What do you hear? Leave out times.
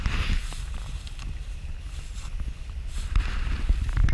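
Footsteps through wet bog grass and mud, with rustling and knocks from a handheld camera.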